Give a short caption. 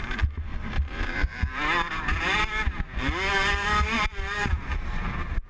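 Motocross dirt bike engine revving hard as the rider races, its pitch climbing and dropping over and over. Heavy wind buffeting on the helmet-mounted microphone runs under it.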